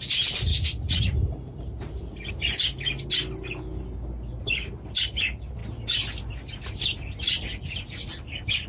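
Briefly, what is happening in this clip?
Small aviary birds, finches among them, chirping and calling in quick short notes.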